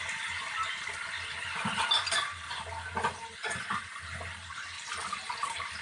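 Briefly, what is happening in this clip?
Food sizzling in a frying pan, with a spatula scraping and knocking against the pan as it is stirred.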